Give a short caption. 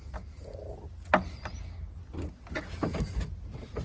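Scattered light clicks and knocks of a flathead screwdriver tightening the hose clamps on a plastic engine air intake duct, with hands handling the air box.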